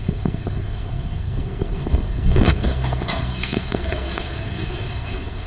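A single sharp knock about two and a half seconds in, among faint scattered clicks and rustling.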